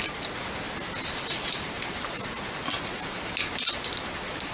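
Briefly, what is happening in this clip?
Screwdriver turning and tightening small screws on a metal inlet tube bolted to a small engine's cylinder head: scattered light metallic clicks and clinks of tool on metal.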